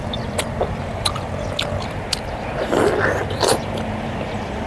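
Close-miked chewing of soft sapodilla fruit: wet mouth clicks and smacks about every half second, with two longer, louder wet sounds about three seconds in.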